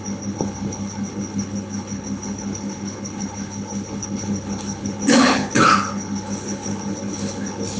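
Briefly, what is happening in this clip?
A cricket trilling steadily and high-pitched over a low electrical hum.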